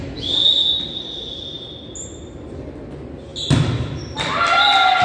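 Ball bouncing on the floor of a large hall, heard as scattered knocks. A steady high tone runs through the first half, a loud bang comes about two-thirds in, and then a drawn-out tone with several pitches slowly falls.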